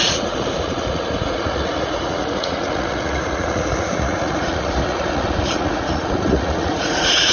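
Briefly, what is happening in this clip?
Tractor engine running steadily with a trailed bale wrapper working behind it, loading a net-wrapped round bale of grass onto the wrapping table.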